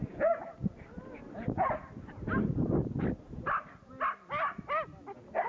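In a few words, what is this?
dog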